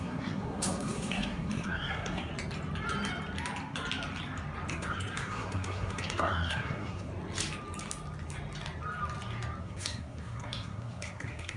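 A group of cats crunching hard dry kibble off a tiled floor: many scattered sharp clicks and crunches at an uneven rate.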